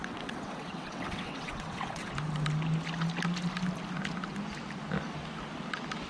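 Light rain falling on a river and on the kayak, with scattered drops ticking close by throughout. A low hum joins in about two and a half seconds in and fades out a couple of seconds later.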